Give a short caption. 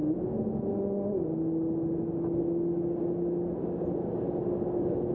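Nissan GT-R R35's twin-turbo 3.8-litre V6 cruising through a TRR cat-back exhaust, heard inside the cabin.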